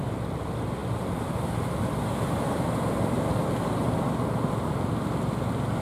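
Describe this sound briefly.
Motors of small outrigger fishing boats running steadily under way, growing a little louder as the nearest boat comes closer.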